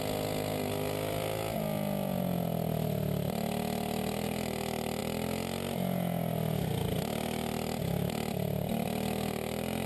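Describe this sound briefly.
Methanol-fuelled Briggs & Stratton Animal four-stroke kart engine racing at full throttle.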